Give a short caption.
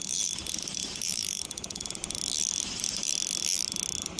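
Small Shimano Miravel 1000 spinning reel being cranked in spells: a high whirring with fine clicking that stops briefly a few times as the jig is worked back.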